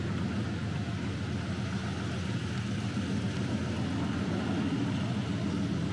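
Steady low drone of a running engine, with no breaks or changes in speed.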